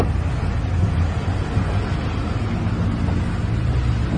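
Chevy C/K 1500 pickup's engine running at low speed under load as the truck wades through a muddy water crossing: a steady low rumble that takes on a clearer humming engine note about two and a half seconds in.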